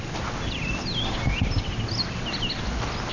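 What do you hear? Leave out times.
Outdoor ambience.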